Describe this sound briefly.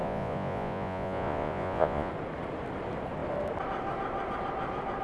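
Rain falling on puddled water and wet garden plants: a steady patter, with three louder single drops standing out.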